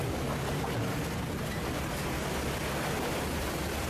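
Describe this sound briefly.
Amphibious tour bus's engine running steadily as it drives up the ramp out of the river, mixed with a steady rushing noise of water and wind.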